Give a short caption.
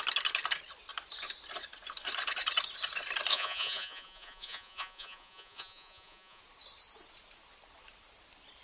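Metal spoon stirring briskly in a ceramic cup, clinking and scraping against the sides as flour is mixed into milk for a sauce base. It comes in three bouts of rapid scraping.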